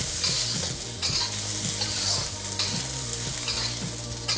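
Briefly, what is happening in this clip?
Garlic, dried chili peppers and green onion sizzling in hot oil in a carbon steel wok.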